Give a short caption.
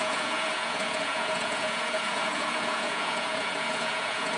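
Homemade wood lathe running steadily with a flat scraper held against the spinning wooden stair baluster: a continuous scraping hiss over the machine's steady whine.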